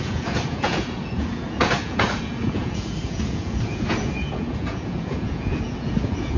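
Passenger train's wheels running on the track, heard close from an open coach door: a steady rumble broken by a few sharp clacks over the rail joints, the loudest around one and a half seconds in.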